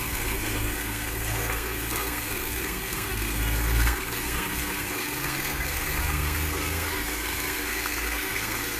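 Stovetop moka pot bubbling and gurgling steadily on a low gas flame as the brewed coffee rises into its upper chamber, swelling briefly about three and a half seconds in.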